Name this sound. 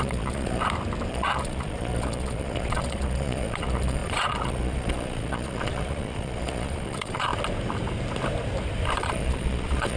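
longboard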